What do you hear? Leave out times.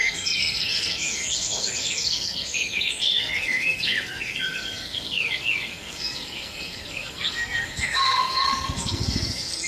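Birdsong ambience: many small birds chirping and trilling.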